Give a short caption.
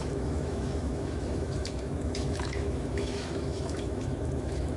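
Wooden-handled spatula stirring meat stock and milk in a non-stick pan: soft sloshing of the liquid with scattered light scrapes and ticks against the pan, over a steady low hum.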